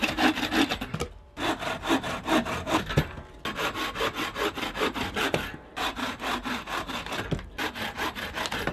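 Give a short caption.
A hatchet chopping wood on a stump chopping block: a quick series of sharp strikes.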